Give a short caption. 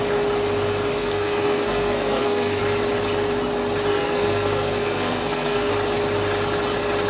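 Stretch film cast film production line running.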